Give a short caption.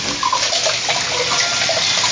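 Crab in a creamy butter sauce bubbling in a pot on the stove, with wet pops and blips over a steady simmering hiss.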